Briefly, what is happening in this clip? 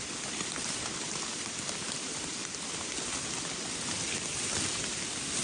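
Heavy rain falling steadily, with many sharp close drop hits.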